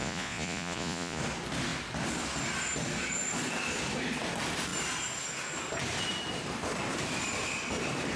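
Boxing gloves thudding as punches land on gloves, arms and headgear during sparring, repeated irregularly over a steady din of gym noise.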